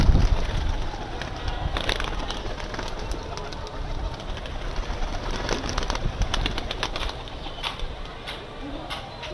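Flock of domestic pigeons flapping their wings, loudest in a flurry right at the start, then scattered wing claps and cooing as they feed.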